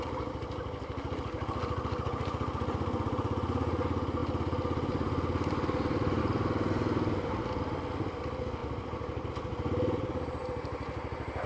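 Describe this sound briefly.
Yamaha FZ25 motorcycle's single-cylinder engine running steadily while riding.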